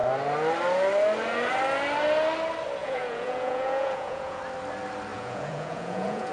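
BMW M5 (E60) with its 5.0-litre V10 accelerating hard away, the engine note climbing steadily for about three seconds, then holding a steady high pitch. Another car's engine rises faintly underneath near the end.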